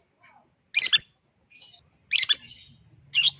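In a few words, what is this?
shrike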